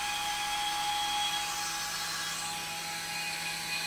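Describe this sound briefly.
Small axial cooling fan on a power amplifier's heatsink, running steadily with a whine made of several steady tones over a noisy rush.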